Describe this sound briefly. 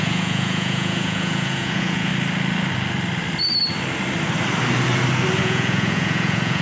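A bus engine runs steadily, heard from inside the bus, with road noise over the drone.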